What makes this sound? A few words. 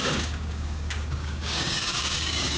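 scraper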